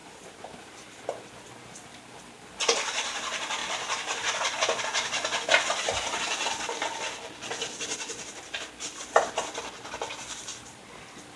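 Merkur 34C double-edge safety razor with a Gillette Silver Blue blade scraping through lathered stubble in a run of short rasping strokes, starting about two and a half seconds in and stopping shortly before the end, with a couple of sharper clicks.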